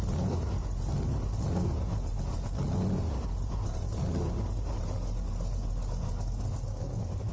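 Ford GT40 replica's V8 engine idling steadily, heard from behind the car at its exhaust.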